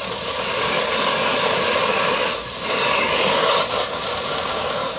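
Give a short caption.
Brazing torch flame hissing steadily as copper refrigerant tubing is brazed onto a compressor's fittings.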